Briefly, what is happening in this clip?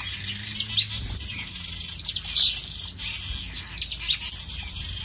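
Small aviary finches, among them major goldfinches and long-tailed finches, chirping and twittering in a steady stream of short high calls and trills, with a few sharp clicks.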